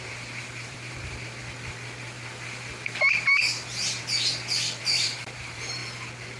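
A mouse caught by cats squeaking: a few sharp, high squeaks about three seconds in, then a quick run of about five shrill, raspy squeals. A steady low hum lies underneath throughout.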